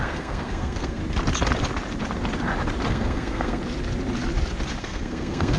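Mountain bike ridden down a rough dirt trail: tyres rolling over dirt and stones, with the bike rattling and knocking over bumps and a steady low rumble of wind on the microphone.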